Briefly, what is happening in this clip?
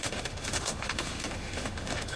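Scattered light clicks, taps and rattles of small household items being handled and put away, over a steady low hum.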